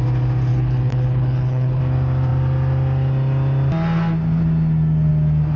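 Audi RS3 TCR race car's two-litre turbocharged four-cylinder engine running at a steady, held pitch. It starts abruptly and loudly. About three and a half seconds in, the note steps up to a higher pitch and holds there.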